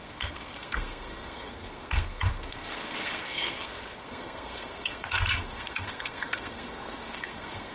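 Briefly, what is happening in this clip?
Kitchen handling sounds.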